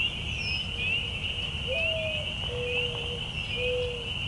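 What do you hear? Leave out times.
A dense chorus of frogs trilling steadily, with scattered short high bird chirps.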